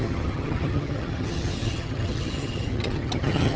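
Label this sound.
engine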